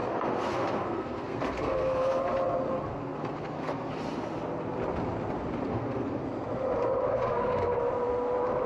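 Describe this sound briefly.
A car driven hard through a tight course of markers, heard from inside the car: engine and tyre noise.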